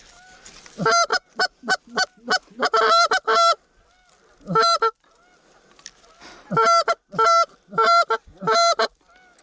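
Goose honks close and loud, in two quick runs of about a second and a half to three seconds each, with a single honk between them.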